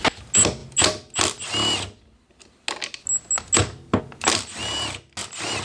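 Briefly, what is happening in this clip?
Cordless impact wrench hammering in short runs as it undoes nuts on a scooter engine during teardown.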